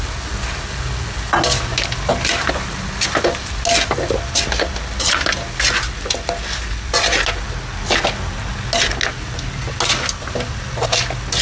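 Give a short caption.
Metal spatula scraping and knocking against a pan while stir-frying chunks of chicken and pork, in irregular sharp clacks, with a faint sizzle of the meat underneath.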